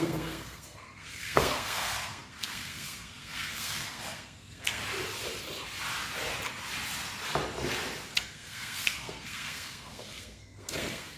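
A person chewing a mouthful of sticky rice and fried pork close to the microphone: irregular, noisy chewing sounds with a few short, sharp clicks.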